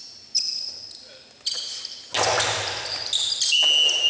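A jai-alai pelota cracking against the fronton's walls and floor: four sharp, echoing impacts in the first two and a half seconds, the last one loudest. The serve goes over the line for a fault. A steady high tone sounds near the end.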